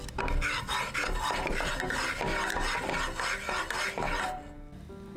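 Wooden spatula scraping and rubbing around a nonstick pan to spread the oil, a busy run of scrapes and small clicks that stops about four and a half seconds in.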